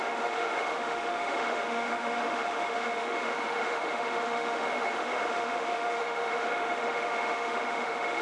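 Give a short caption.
Steady machine hum with a constant high whine from the equipment of a railway bogie-exchange shed, unchanging in pitch and level.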